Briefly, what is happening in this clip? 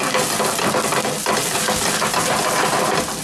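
Seafood pajeon frying in oil in a pan on a gas stove.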